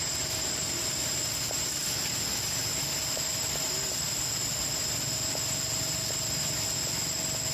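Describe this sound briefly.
Steady insect chorus, a few unchanging high whines that hold without a break, over a low steady rumble.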